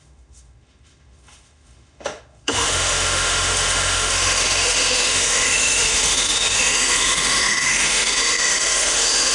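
AMK-75 belt sharpener running a worn 400-grit 3M Trizact belt, with a knife blade being ground against the belt. It starts abruptly about two and a half seconds in as a steady hum and grinding noise, after a few faint clicks.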